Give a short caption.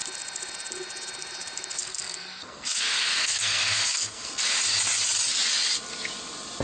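Aerosol can spraying alcohol cleaner onto an amplifier's circuit boards to rinse off foam cleaner, in long hissing bursts.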